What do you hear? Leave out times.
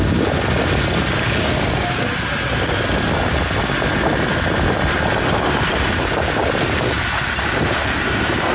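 Vehicle driving along a town street: a steady mix of engine and road noise, with passing traffic.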